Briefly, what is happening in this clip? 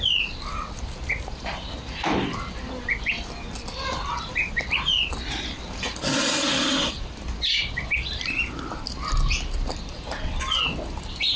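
A brood of domestic goslings peeping constantly, many short high calls that slide in pitch, overlapping one another.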